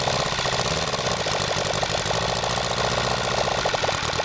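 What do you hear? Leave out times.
OS Pegasus FF-240 four-cylinder four-stroke boxer model aircraft engine running steadily and turning its propeller, with a rapid even firing beat.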